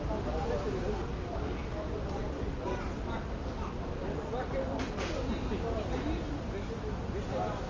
lisbon, jardim da estrela - park ambience
park ambience, nice summer evening.